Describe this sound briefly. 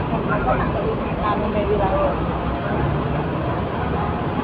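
Busy city street.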